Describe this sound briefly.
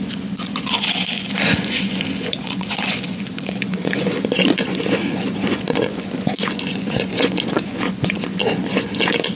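Close-miked chewing of a Jamaican beef patty, the flaky pastry crust crunching and crackling in many small, irregular crisp clicks.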